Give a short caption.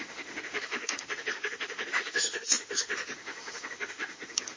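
Heavy breathing and crackling scrapes of clothing and boots against rock as cavers clamber through a narrow cave passage, in uneven swells.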